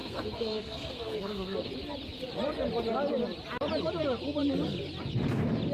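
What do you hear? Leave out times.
A large mass of baby chicks peeping without pause, a dense high-pitched chirping, over a crowd of people talking, with a few knocks and clatters from baskets and boxes being handled.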